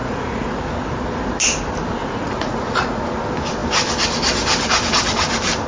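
A nail clipper snaps shut once on a fingernail, the loudest sound. Later a nail file rasps across the fingernail in quick back-and-forth strokes for about two seconds, with a few more strokes near the end.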